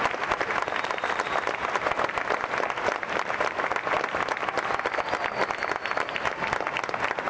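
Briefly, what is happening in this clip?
Large arena crowd applauding steadily.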